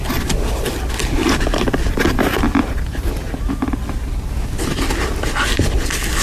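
Handling noise as plastic boot-dryer heads are pushed and fitted into the tops of wet boots: scattered clicks and knocks of plastic, with cords and laces rustling. The sharpest click comes about two and a half seconds in. A steady low hum runs underneath.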